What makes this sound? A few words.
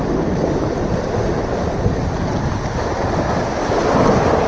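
wind and waves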